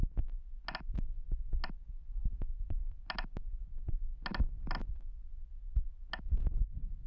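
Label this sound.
keypad clicks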